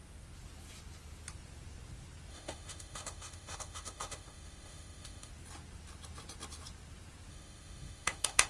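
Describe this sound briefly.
Pressed eyeshadow being scraped and crumbled out of its palettes into glass dishes.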